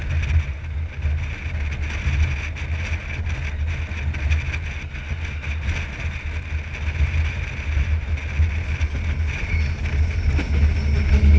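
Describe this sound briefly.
Rhaetian Railway electric locomotives haul a freight train across a curved viaduct, their running noise carrying a steady high wheel squeal.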